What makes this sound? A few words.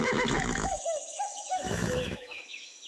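pony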